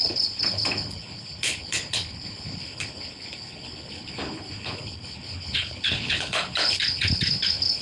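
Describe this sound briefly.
A cricket trilling at a high pitch in long, evenly pulsed runs broken by short pauses, with scattered clicks and smacks from a dog eating off a plate.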